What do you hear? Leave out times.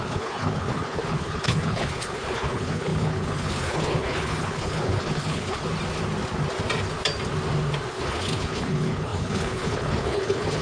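Fishing boat's engine running steadily at trolling speed, a low drone under the rush of wind and choppy water, with a few faint clicks.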